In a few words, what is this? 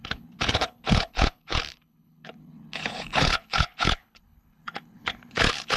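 impact wrench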